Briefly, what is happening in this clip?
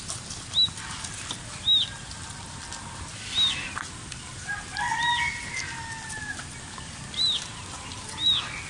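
Puppies squeaking and whining in many short high cries.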